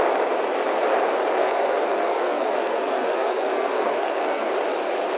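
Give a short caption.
Steady in-flight cabin noise of a Cessna 208B Caravan: its single turboprop engine and propeller droning evenly together with airflow over the airframe, heard inside the cockpit.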